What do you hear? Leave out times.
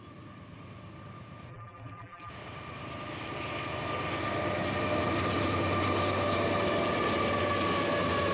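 Loaded autorack freight cars rolling past on the rails with a steady rumble and clatter.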